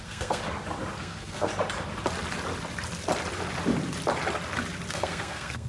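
Gloved hands kneading wet chopped meat and fat in a large plastic tub: irregular squelches and slaps, stopping shortly before the end.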